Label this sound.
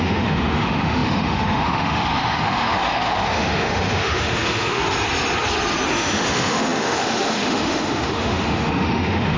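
jet engine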